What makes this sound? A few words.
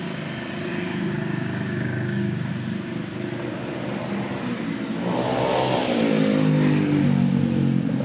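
motorcycle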